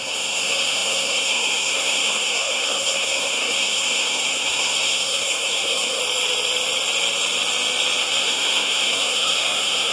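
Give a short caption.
Electric hand drill running steadily.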